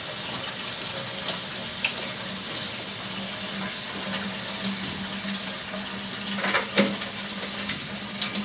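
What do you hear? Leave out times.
Steady rush of water pumped through hoses by a flush cart, flushing a geothermal heat pump's ground loop, with a low hum underneath.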